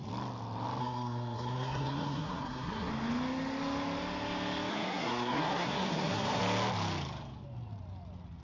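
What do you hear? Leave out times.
Modified 4x4 race truck's engine revving hard and easing off over and over as it runs the course.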